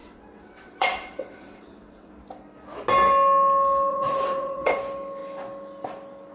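Metal ladle scraping and knocking on cooking pots as cooked rice is scooped out of a pressure cooker into a brass uruli of boiling milk. A sharp click about half a second in, then one hard knock about two and a half seconds in that leaves the pot ringing with a clear tone that fades over about three seconds, followed by a couple of lighter knocks.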